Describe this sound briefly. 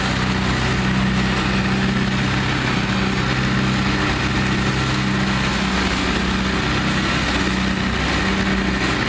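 Truck-mounted leaf vacuum running steadily, its engine-driven fan drawing air and leaves up a large hose: a constant engine hum under an even rushing hiss.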